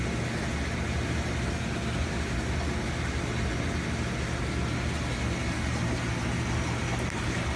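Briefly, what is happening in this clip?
Steady low hum of a running reef aquarium's equipment.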